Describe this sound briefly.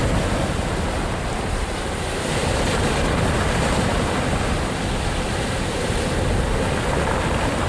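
Rough sea surf: breakers crashing and washing in continuously.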